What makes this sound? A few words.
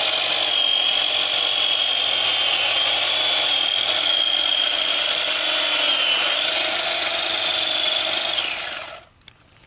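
chainsaw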